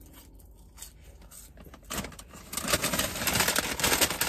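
A takeout bag being rummaged through, rustling and crinkling. It starts about two seconds in and grows louder.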